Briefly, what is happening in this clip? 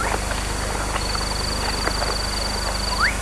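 Rainforest animal chorus.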